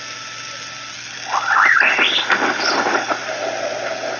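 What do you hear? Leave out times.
Sonified induction magnetometer data, geomagnetic field readings sped up into audible sound: a steady hiss with several short rising chirps and swells of scratchy noise. It is an unusual resonance that sounds a bit like Pc1 pulsations, but not really.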